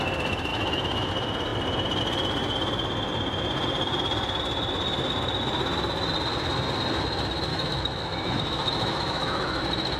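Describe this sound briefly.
Class 20 diesel locomotive D8001 running light under power: its English Electric V8 engine drones steadily over a high turbocharger whistle.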